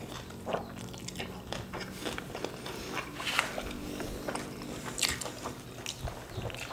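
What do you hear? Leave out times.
Close-up eating sounds of two people eating rice and beef sambal by hand: chewing, with a dense run of small wet clicks and smacks from mouths and fingers.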